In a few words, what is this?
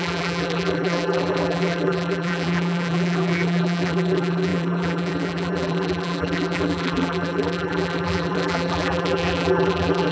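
engine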